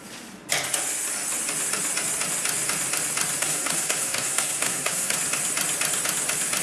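Hightex GLK700-6040 automatic programmable pattern sewing machine stitching a pattern on a clamped panel, the needle running in a rapid, even clicking rhythm over a steady hiss. The stitching starts about half a second in.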